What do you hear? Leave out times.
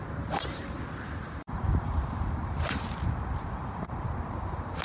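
Three separate golf shots, each a single sharp crack of a club head striking the ball.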